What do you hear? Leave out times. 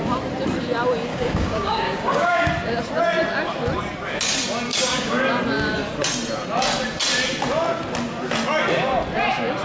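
Steel HEMA training swords clashing in a quick exchange.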